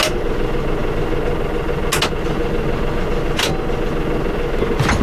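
Sailboat's inboard diesel idling as a steady hum, broken by five sharp clicks or knocks.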